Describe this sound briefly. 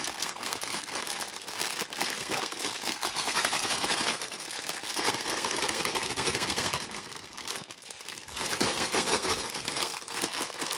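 Colonised popcorn grain spawn being broken up and shaken in a plastic grow bag. Hard kernels clatter and the bag crinkles in a dense, rapid rattle, with a few brief pauses. This is the 'break and shake' that loosens the mycelium-bound clumps and spreads the colonised grain evenly.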